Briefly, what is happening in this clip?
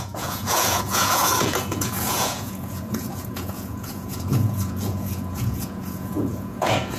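Hands pressing and flattening pizza dough into a stainless steel pan.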